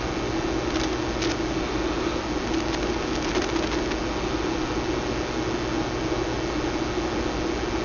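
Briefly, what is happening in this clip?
Steady low workshop hum.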